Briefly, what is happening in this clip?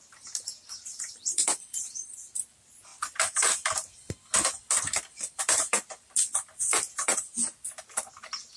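Irregular, quiet clicks and taps of plastic Lego minifigures and bricks being handled and pressed into a Lego airplane's cabin, with light rustling.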